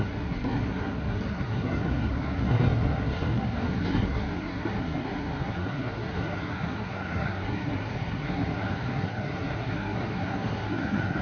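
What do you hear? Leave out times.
Kintetsu 8000-series electric train running, heard from aboard motor car Mo8230, whose DC traction motors are under field-phase control.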